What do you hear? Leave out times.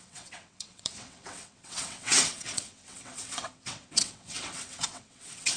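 Small plastic Lego and Mega Bloks bricks handled and pressed together.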